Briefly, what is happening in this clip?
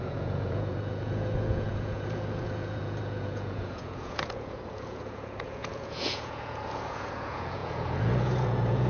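Honda Gold Wing flat-six engine running at low speed, heard from the rider's seat.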